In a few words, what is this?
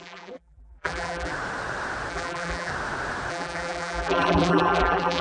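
thunder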